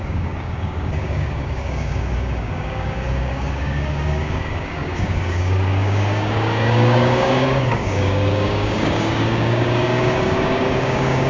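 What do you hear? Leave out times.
Motorcycle engine running under way.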